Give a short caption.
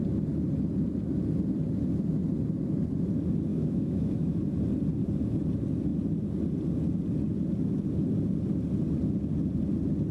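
Steady low roar inside the cabin of a Boeing 737-700 climbing after takeoff: its CFM56-7B engines and the airflow around the fuselage.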